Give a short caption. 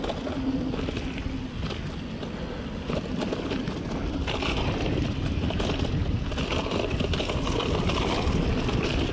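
Mountain bike rolling along a dirt trail: tyre noise on the dirt, with constant small clatters and knocks from the bike over bumps, and wind buffeting the microphone.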